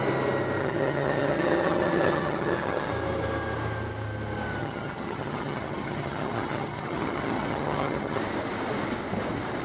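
Boat engine running as the boat eases off, its pitch falling slowly until it fades out about seven or seven seconds in. The rush of sea water and waves around the hull runs throughout, with wind on the microphone.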